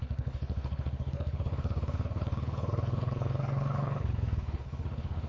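Royal Enfield motorcycle engine running under way, its exhaust pulsing steadily; it builds up as the throttle opens, then drops off sharply about four seconds in as the throttle closes.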